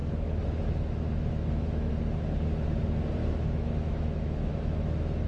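Piper Cherokee 180's four-cylinder Lycoming engine and propeller running steadily in flight, heard inside the cockpit with rushing airflow noise. The engine hum holds an even, unchanging pitch.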